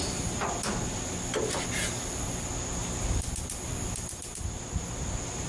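Gas grill side burner's spark igniter clicking in quick runs of about ten ticks a second, starting about halfway through, as the knob is held in to light the propane burner. A single sharp knock about half a second in.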